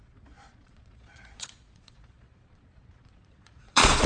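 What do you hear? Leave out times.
A hushed, tense stretch with faint scattered clicks and creaks.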